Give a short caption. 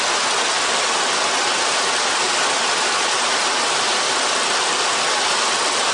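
Combine harvester running steadily, a dense mechanical noise.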